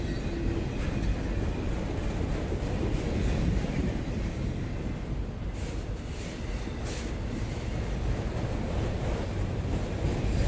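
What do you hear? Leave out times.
Empty autorack freight cars rolling past, with a steady rumble and clatter of steel wheels on the rails.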